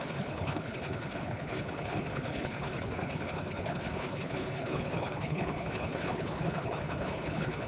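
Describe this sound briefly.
Snack production line machinery running steadily: a constant mechanical din with a low hum that does not change.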